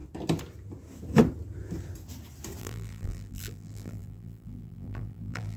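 Handling noise as an air conditioner's power cord is plugged in: a few scattered clicks and knocks, the loudest about a second in, over a faint low hum.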